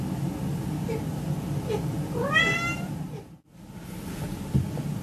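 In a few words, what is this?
cat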